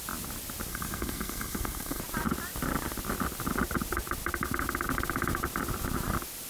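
A bird's rapid chattering call, a fast run of short buzzy pulses that grows denser and then stops abruptly, over a low rumble.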